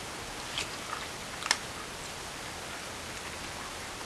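Someone quietly chewing a hard candy: a few faint clicks, the loudest about one and a half seconds in, over low room hiss.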